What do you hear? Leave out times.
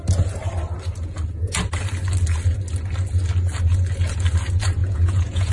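Slime being squished and stretched by hand: irregular sticky pops and clicks.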